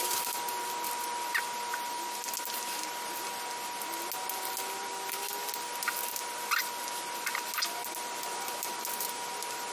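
Small wooden clicks and knocks, irregular and scattered, as a wooden puzzle box is handled, pressed and jiggled in an attempt to open it. A faint steady high-pitched tone sits under them.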